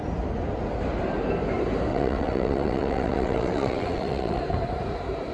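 A five-car R160B subway train with Siemens propulsion arriving into an underground station, its wheels running on the rails in a loud, steady rumble that swells as the cars come alongside the platform. Faint high whines come in during the second half.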